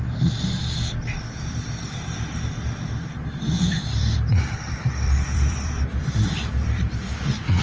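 Beagle breathing through its nose while its cheek and ear are rubbed, with two short louder puffs, one about four and a half seconds in and one near the end.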